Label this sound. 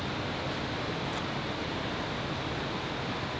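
rushing noise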